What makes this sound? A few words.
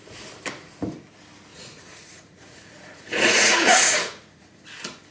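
nose blowing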